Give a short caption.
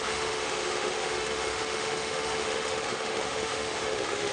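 Hand-built 9-cylinder model radial engine with a 32-inch wooden propeller, hand-propped.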